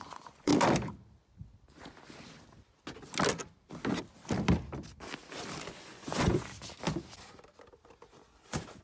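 A series of thumps and knocks with some scraping in between as household items and junk are handled and set down. The loudest thump comes about a second in, and several more follow through the rest of the stretch.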